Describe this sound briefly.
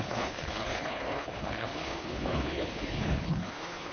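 A drift car's engine being revved over and over.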